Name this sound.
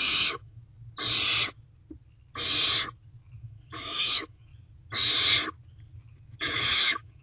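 barn owl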